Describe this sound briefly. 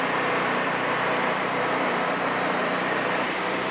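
Wood-Mizer LT40 Hydraulic Wide band sawmill running steadily, its engine and band blade sawing slabs from a monkey puzzle log.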